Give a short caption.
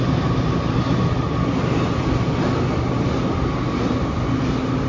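Freight train passing below.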